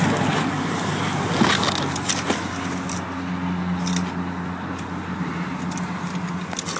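Dodge Nitro's V6 engine running steadily at idle, heard from inside the cabin. A sharp click comes about a second in, with lighter clicks and a key jangle around it.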